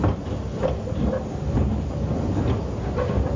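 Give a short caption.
Narrow-gauge rail vehicle running along the track: a steady rumble with frequent clicks of the wheels over the rail joints.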